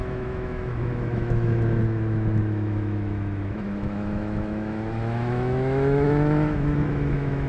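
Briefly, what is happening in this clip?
Stock exhaust of a 2021 Triumph Speed Triple 1200 RS's inline three-cylinder engine under way. The engine note climbs and eases off several times, with a few sudden drops in pitch along the way.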